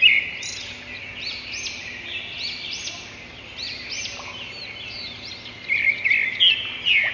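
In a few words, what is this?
birds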